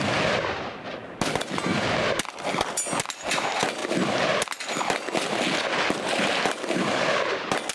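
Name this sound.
carbine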